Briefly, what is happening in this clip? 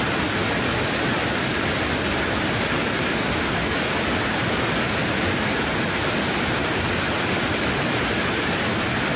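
Shallow stream rushing steadily over a rocky riffle: a constant, even hiss of moving water.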